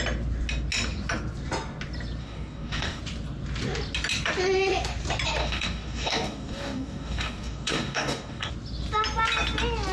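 Sharp metallic clinks and clicks of hydraulic quick-coupler fittings and tools being handled while the couplers are swapped from male to female. A child's voice talks briefly a few times, near the middle and toward the end.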